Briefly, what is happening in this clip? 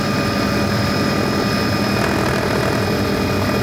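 Helicopter in flight heard from inside the cabin: a loud, steady engine and rotor noise, with several steady high whines over a low rumble.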